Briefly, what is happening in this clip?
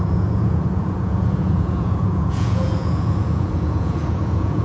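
Automatic car wash heard from inside the car's cabin: a steady low rumble of the wash machinery with water and soap spraying over the windshield.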